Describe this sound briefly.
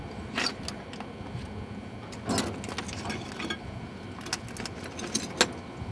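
Irregular clinks and crunches of footsteps on broken brick and roof-tile rubble, a dozen or so sharp knocks at uneven intervals over a low steady rumble.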